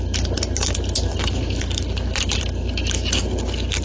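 Dry pine cone scales cracking and snapping as they are pulled off the cone with needle-nose pliers: an irregular scatter of sharp crackles and crunches.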